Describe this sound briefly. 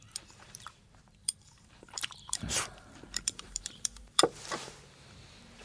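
Eating at a table.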